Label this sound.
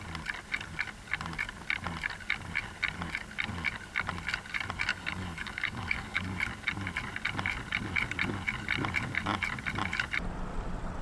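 outboard motor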